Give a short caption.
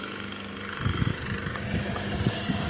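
Electric grape-pressing machine running, its motor and gearbox giving a steady hum while it presses out grape pulp and juice.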